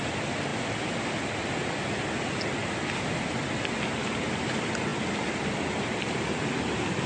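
Small waterfall splashing into a rock pool, a steady even rush of water.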